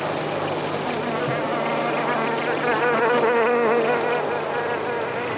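Insect chirping in three high, rapid pulsed trills of about two seconds each, with short breaks between them. A fainter wavering sound rises underneath around the middle.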